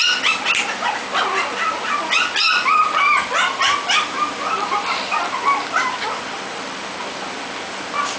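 Teacup Shih Tzu puppy giving many short, high-pitched whimpers and yips in quick succession, thinning out after about five seconds, with a couple more near the end.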